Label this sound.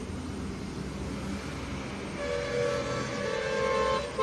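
vehicle horn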